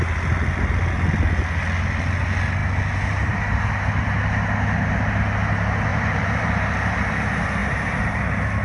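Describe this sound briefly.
Big four-wheel-drive tractor's diesel engine working steadily under load while it pulls a Krause Dominator tillage implement through corn stalks. The sound fades slowly as the tractor pulls away.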